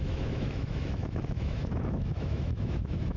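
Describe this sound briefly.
Steady wind buffeting on the microphone of a Yamaha motor scooter riding at about 35 km/h on a wet road, a deep rumbling roar.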